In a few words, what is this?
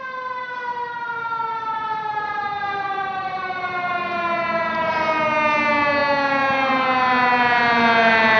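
siren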